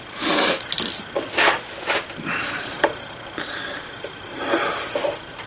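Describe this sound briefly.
Dried glue being scratched out with a pointed tool and rubbed off the leather of an old holster with fingertips: soft, irregular scratching and rubbing.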